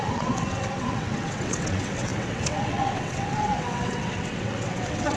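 Aseel chickens pecking at greens on a concrete floor: soft, short clucking calls now and then, and a couple of sharp taps on the concrete.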